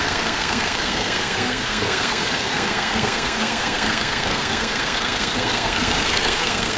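Steady mechanical rumble with a hiss over it, fading out at the very end.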